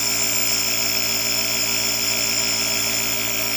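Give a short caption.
Nebulizer compressor running with a steady hum, driving mist into a face mask.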